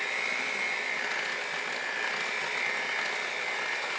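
Cuisinart seven-speed electric hand mixer running steadily with a high motor whine, its beaters mixing flour into cake batter.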